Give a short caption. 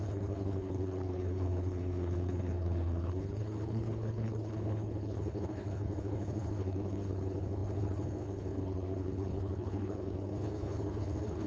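Yamaha R6 inline-four motorcycle engine in a micro sprint car running at a steady idle.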